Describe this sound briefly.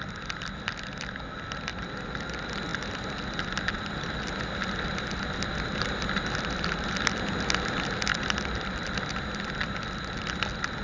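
Motorcycle on the move.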